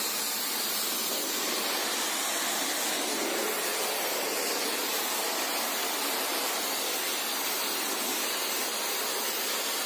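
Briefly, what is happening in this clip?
Pressure washer running, its water jet hissing steadily against a tractor radiator's fins to flush dirt out of the core.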